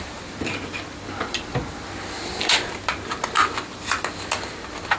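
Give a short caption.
Light handling noise from a clear plastic container and a plastic exercise ball.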